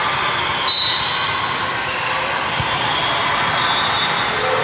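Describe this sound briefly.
Busy volleyball tournament hall: a steady din of many voices and balls being played across several courts.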